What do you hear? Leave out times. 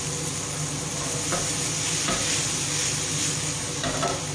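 Sweet potato, asparagus and cherry tomatoes sizzling in oil in a frying pan while being stirred with a wooden utensil, which knocks and scrapes against the pan a few times.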